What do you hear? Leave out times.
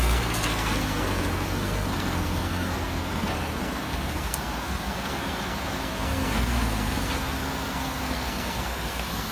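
Heavy diesel engines of an excavator and dump truck running steadily while the excavator loads soil into the truck bed. Several louder heavy rumbles come and go.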